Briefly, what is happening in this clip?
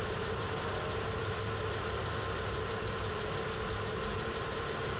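An engine idling steadily: a constant hum with a few unchanging tones.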